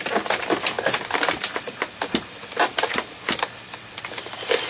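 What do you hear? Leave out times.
Irregular small clicks, ticks and rustles of a plastic multi-pin wiring connector and its cable bundle being handled and plugged back in inside an opened computer chassis.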